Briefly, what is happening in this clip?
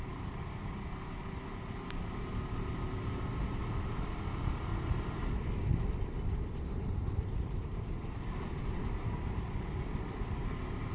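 Motorcycle engine running on the move, with a steady low rumble of wind and road noise; the engine note rises and falls a little with the throttle.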